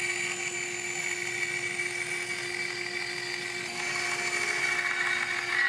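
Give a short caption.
Grizzly bandsaw running and ripping through a plywood panel, a steady sawing noise over the motor's hum.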